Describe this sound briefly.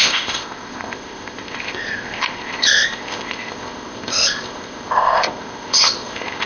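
Four-week-old kittens mewing: many short, high squeaky calls, some in quick runs of two or three, with a few lower, longer mews. Scattered light scuffs and taps run between the calls.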